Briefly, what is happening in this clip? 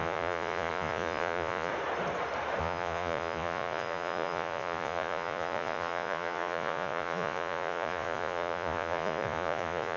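O scale model passenger train running past close by.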